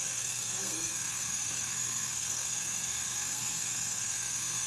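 Kitchen faucet running a steady stream of water into a glass baking dish that is already partly full, a constant splashing hiss.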